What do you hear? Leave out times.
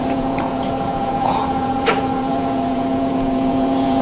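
Steady electrical hum with a few light clicks scattered through it.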